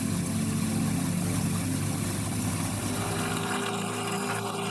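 Horizontal metal-cutting band saw running and cutting through a round steel rod: a steady motor hum under the even hiss of the blade in the cut.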